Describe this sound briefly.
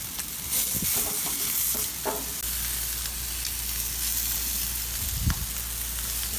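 Longganisa pork sausages sizzling steadily on a barbecue grill grate, with scattered sharp clicks as tongs turn them.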